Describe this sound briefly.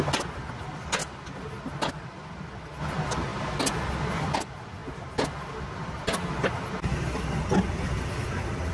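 Power drill boring holes into weathered reclaimed wood.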